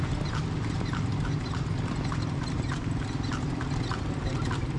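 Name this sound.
horse hooves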